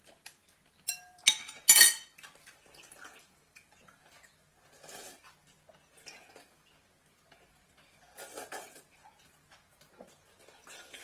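Tableware clinking: chopsticks and spoons knocking against glass and metal bowls, with a few sharp, ringing clinks about a second in that are the loudest sounds. Softer noisy bursts follow as broth is slurped from the bowls.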